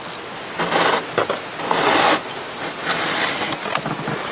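Pleated paper cabin air filter being slid out of its plastic housing behind the glove box, its frame rubbing and scraping against the housing in several short rasps.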